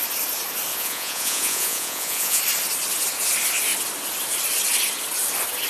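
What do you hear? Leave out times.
A fine, crackly high hiss from cola spraying out of a pinhole leak in a Coca-Cola can, a hair-fine jet under pressure like an airbrush, with no visible hole.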